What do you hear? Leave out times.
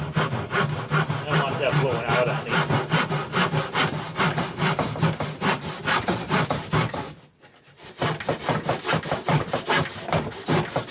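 Handsaw cutting through a weathered cedar board with rapid back-and-forth strokes, in three long bouts with two short pauses.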